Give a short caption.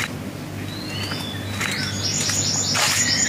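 Birds calling in a tropical garden.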